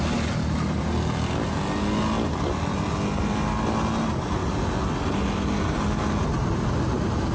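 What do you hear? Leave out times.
Dirt bike engines revving and riding past, their pitch sweeping up and down with throttle and speed.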